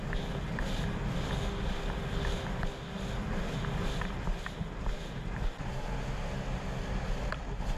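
Sea-Doo jet ski running under way on open water: a steady low engine and jet-pump rumble mixed with wind rush on the microphone, with scattered sharp splashes of spray against the hull.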